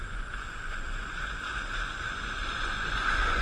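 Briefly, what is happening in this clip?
Steady rush of moving river water around a wading angler, swelling and easing a little, with some wind on the microphone.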